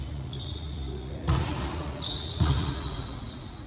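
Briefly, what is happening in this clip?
Volleyball rally in a large echoing gym: a volleyball being hit and slapping the floor in several sharp smacks.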